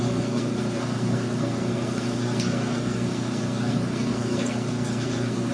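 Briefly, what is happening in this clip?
Steady low electrical hum from an appliance, with a few faint rustling clicks of kale leaves being handled on a wooden cutting board.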